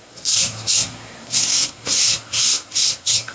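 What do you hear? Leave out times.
Luigi Rizzo straight razor scraping through lathered short stubble on the cheek.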